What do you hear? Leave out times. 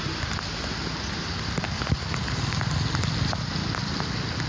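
Water pattering and dripping.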